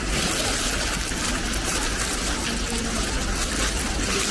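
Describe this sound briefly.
Steady trickling, running water.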